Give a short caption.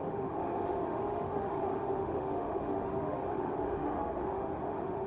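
Cabin noise of a Siemens C651 metro train under way.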